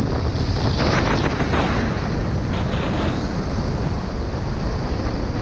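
Loud, steady wind buffeting a camera microphone at speed-riding flight speed, a deep continuous rumble with a few brief higher rushes between about one and three seconds in.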